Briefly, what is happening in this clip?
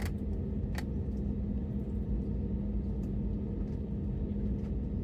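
Cabin noise of an Airbus A321neo taxiing: a steady engine hum over a low rumble.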